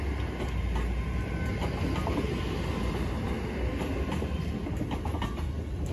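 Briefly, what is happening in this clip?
GWR Class 802 bi-mode Intercity Express Train rolling past: its carriages and bogies running over the rails on a curve, with wheel and rail noise.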